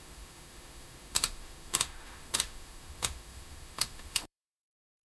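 Yashica FX-7 shutter speed dial being turned step by step, its detents clicking six times about half a second apart.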